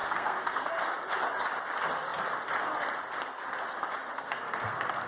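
Congregation applauding, a dense steady clatter of many hands clapping that thins slightly near the end.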